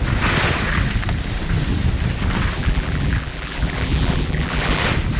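Wind buffeting the microphone of a skier moving down a packed-snow track, over a steady hiss of skis sliding on the snow. Two louder scrapes of the ski edges come about half a second in and again near the end.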